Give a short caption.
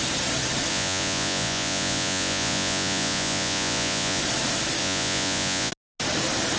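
Steady rumble and hiss of a Central Link light-rail train heard from inside the moving car.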